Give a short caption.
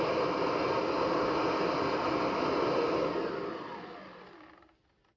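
Kirby Diamond Edition upright vacuum running at full power, its motor blowing a strong stream of air out of the filltube exhaust.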